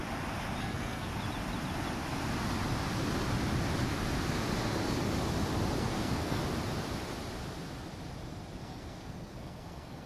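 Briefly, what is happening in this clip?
Ocean surf breaking and washing in.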